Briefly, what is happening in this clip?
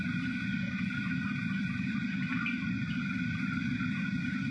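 Steady roar of a commercial wok range's gas burner and kitchen exhaust, with a few light clinks of a metal ladle against the wok.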